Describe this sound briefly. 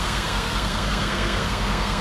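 GAZ 69 trial special's engine running under load as it crawls through deep mud.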